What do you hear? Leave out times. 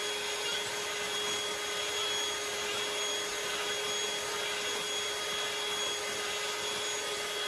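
Electric hand mixer beating thickening heavy whipping cream in a glass bowl.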